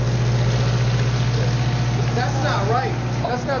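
Steady low hum of an idling tour bus. Water from a bucket splashes onto the ground for the first couple of seconds, and voices chatter from about halfway.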